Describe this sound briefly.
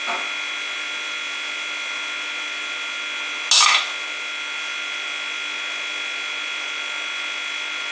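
A steady, faint electrical hum with several high whining tones.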